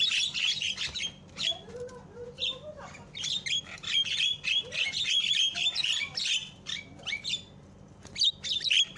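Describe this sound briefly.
Javan myna chattering in long bursts of rapid, harsh, squawky notes.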